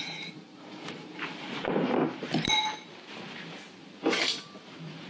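Kitchen dishes and cutlery clinking. A fork scrapes in a mixing bowl while topping is sprinkled out. About two seconds in comes a knock, then a single sharp ringing clink as the bowl is set down, and a brief scuff follows near the end.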